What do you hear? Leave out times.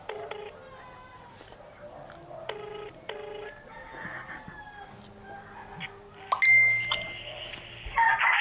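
Phone ringback tone through the phone's speaker.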